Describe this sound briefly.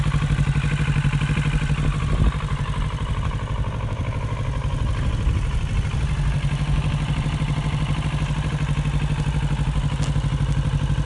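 2017 Kawasaki Z650's 649 cc parallel-twin engine idling steadily.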